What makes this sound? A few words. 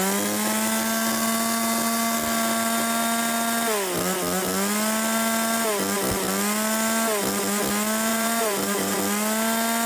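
chainsaw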